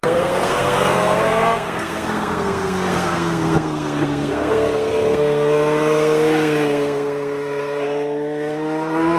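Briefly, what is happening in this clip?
Motorcycle engines taking a hairpin bend, one pass after another: each engine's pitch falls as the rider rolls off into the curve and rises again as he accelerates out.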